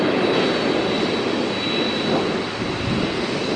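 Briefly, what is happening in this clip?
Boeing 747 freighter's four jet engines running as it taxis, a steady rushing noise with a thin high whine over it.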